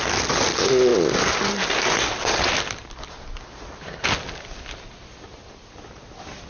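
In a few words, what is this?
plastic bag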